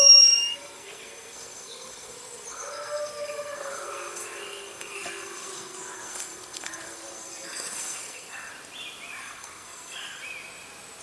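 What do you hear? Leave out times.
Gray wolves howling.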